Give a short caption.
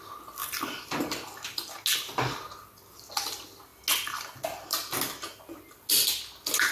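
Close-up wet eating sounds from people eating slimy okra soup and starch by hand: irregular chewing, slurping and lip-smacking, with a few sharper smacks standing out.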